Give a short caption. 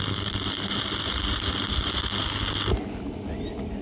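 Stick (arc) welding electrode crackling and sputtering steadily as a weld bead is laid on the broken steel cultivator arm, over a low steady hum.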